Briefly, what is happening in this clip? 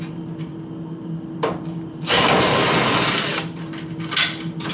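Cordless power drill whirring against screws in a microwave oven's casing in short runs.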